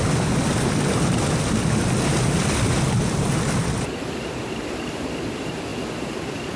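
Fast-flowing mountain river rushing over rocks, a steady wash of water noise that drops to a quieter level about four seconds in.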